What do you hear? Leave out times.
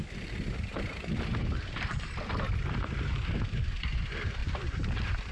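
Mountain bike rolling downhill over a rough dirt trail: wind buffeting the microphone, with tyre noise and frequent clicks and rattles of the bike over bumps.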